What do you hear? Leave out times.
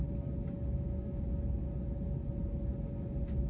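Airliner cabin noise as the jet taxis.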